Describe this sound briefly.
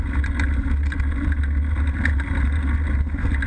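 Mountain bike riding over a leaf-covered dirt trail, heard from a camera mounted on the bike: a steady, loud low rumble of knobby tyres on the trail and wind on the microphone, with scattered clicks and rattles from the bike.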